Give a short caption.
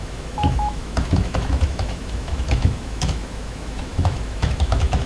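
Computer keyboard being typed on, in irregular light clicks as a command is entered.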